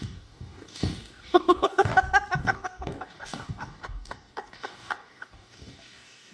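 Man and dog wrestling on a wooden floor: scuffling, thumps and clicks of paws and hands on the boards throughout. A short burst of rhythmic laughter about one and a half seconds in is the loudest part. It quietens near the end.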